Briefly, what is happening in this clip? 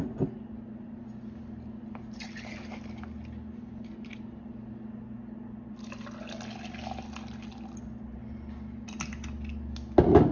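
Iced coffee being made in a plastic cup.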